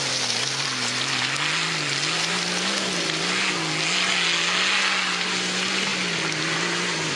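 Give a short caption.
Off-road 4x4 engine held at high revs while climbing a loose-rock slope, its pitch wavering up and down with the throttle.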